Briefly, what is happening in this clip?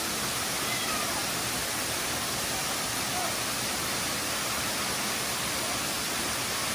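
Tall waterfall spilling down a rock face: a steady, unbroken rushing hiss of falling water.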